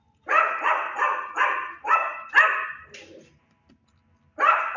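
A dog barking: a quick run of about five sharp barks, then after a short pause two more near the end.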